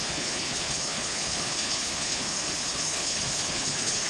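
Grotto Falls, a waterfall, pouring over a rock ledge into its plunge pool close by: a loud, steady rush of falling water.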